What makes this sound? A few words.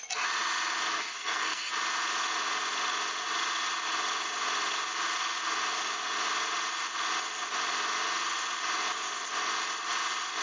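belt sander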